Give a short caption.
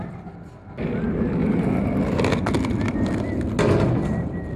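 Inline skate wheels rolling on a concrete sidewalk.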